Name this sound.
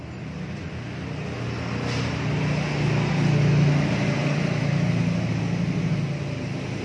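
engine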